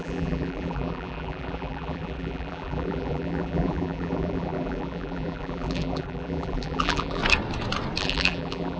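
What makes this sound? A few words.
wind noise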